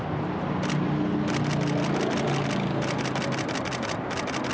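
A car's engine running as it passes on the street, loudest about two seconds in. Over it come three bursts of rapid clicks, about ten a second, starting about one and a half seconds in.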